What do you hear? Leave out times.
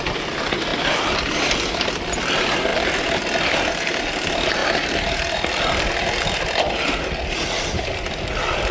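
A cyclocross bike ridden hard over rough ground: wind rushing on the microphone, with tyre noise and rattling clicks from the bike.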